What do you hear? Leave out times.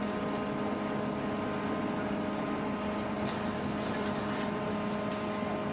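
MAZ-203T70 trolleybus in motion, heard from inside the passenger cabin: a steady electrical hum with several fixed tones over continuous road and tyre noise.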